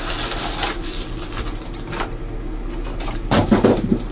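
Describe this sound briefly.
Plastic wrap and cardboard rustling and clicking as a trading-card box is unwrapped and opened and its packs are handled.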